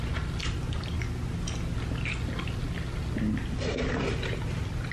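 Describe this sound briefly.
Close-up chewing and mouth sounds of people eating fast food, with scattered small clicks, over a steady low hum.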